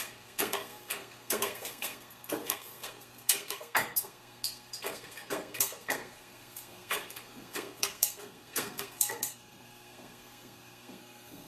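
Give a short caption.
OTC 25-ton hydraulic shop press being worked to crush a die-cast metal toy.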